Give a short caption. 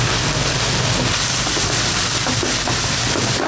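Fried rice sizzling steadily in a nonstick frying pan over a gas flame as it is stir-fried with a spatula.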